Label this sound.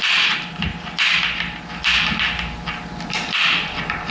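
bicycle spoke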